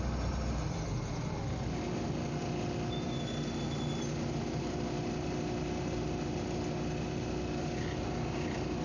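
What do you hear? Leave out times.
Interior of a MAZ-203 city bus on the move: steady engine drone and road noise in the passenger cabin, the engine's hum dropping away and picking up again a couple of times as the bus changes speed.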